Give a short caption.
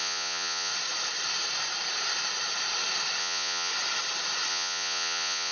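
SECR C Class 0-6-0 steam locomotive standing with steam hissing steadily and loudly.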